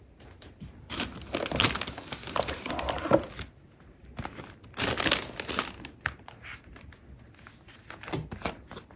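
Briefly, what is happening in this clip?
Plastic sleeves and cardboard packaging being handled, crinkling and rustling in short spells, with a few sharp taps and clicks in between.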